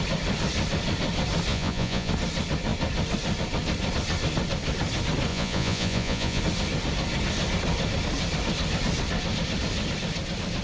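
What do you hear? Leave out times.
Steam-hauled train running along the line, heard from an open carriage window just behind Bulleid Battle of Britain class locomotive 257 Squadron: a steady, loud noise of wheels clattering over the rails, with the engine working ahead.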